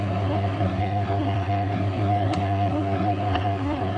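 A steady mechanical hum with one constant tone, with two light knocks of a wooden spatula against the pan, about two and a half and three and a half seconds in.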